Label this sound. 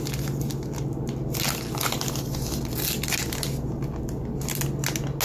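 card pack wrapper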